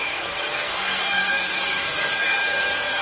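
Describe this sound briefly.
Samsung Jet VS70 cordless stick vacuum running steadily on carpet: a constant rush of suction with a steady high motor whine on top.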